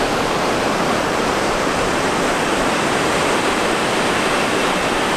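Ocean surf breaking and washing in on a sandy beach, a steady unbroken noise.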